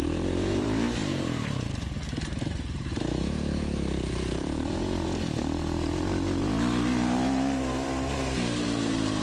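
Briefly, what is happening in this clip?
Enduro motorcycle engine ridden hard, its pitch climbing and dropping again and again as the throttle is opened and shut.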